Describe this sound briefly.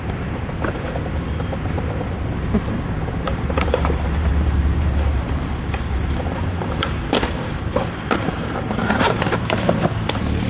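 Skateboard wheels rolling on concrete and asphalt with a steady rumble, broken by sharp cracks of the board popping and landing.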